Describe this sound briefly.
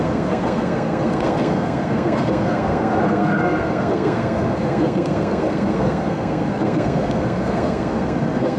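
A Kanto Railway KiHa 350 diesel railcar running along the line, heard from inside its cab: steady engine and running noise, with wheels clicking over rail joints now and then.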